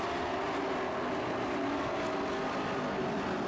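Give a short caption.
A pack of dirt-track race trucks' engines running hard, their pitch rising and falling over and over as the trucks accelerate, lift for the turns and pass by.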